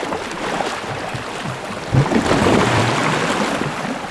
It was full moon night in a remote area in Hengam Island. The sea was rising because of the tide.
شهرستان قشم, استان هرمزگان, ایران, 13 December